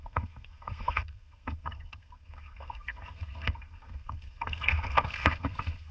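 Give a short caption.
Kayak paddle strokes splashing in lake water, with wind buffeting the action camera's microphone.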